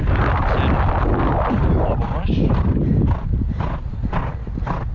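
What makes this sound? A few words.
horse hooves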